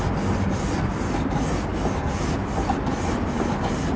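Stainless steel wire grill brush scrubbed back and forth across metal grill grates: a steady scraping rub in regular strokes, about three a second.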